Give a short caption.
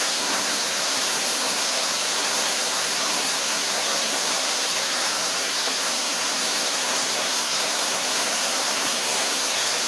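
Shallow rocky stream flowing, a steady rushing of water with no change in level.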